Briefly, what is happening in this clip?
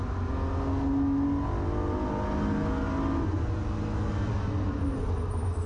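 BMW E36 M3's straight-six engine heard from inside the cabin under hard track driving, its pitch climbing through each gear and falling back at the shifts and under braking, again and again.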